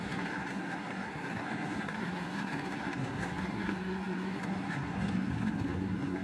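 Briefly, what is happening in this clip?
Kubota DC-70 Plus rice combine harvester running as it cuts and threshes rice: a steady diesel engine hum over a broad mechanical noise from the harvesting machinery.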